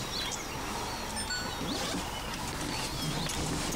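Wild birds calling: scattered short chirps and whistles, some briefly held on one note, over a quiet outdoor background.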